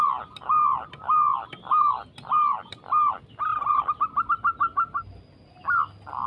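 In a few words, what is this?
dove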